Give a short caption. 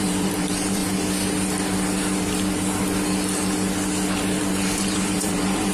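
A steady mechanical hum with a constant low drone, with a few faint soft clicks and mouth sounds as someone bites and chews food from a skewer.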